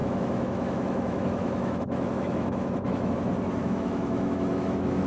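A boat's engine droning steadily under a loud rushing noise of water and wind, with two brief dropouts near the middle.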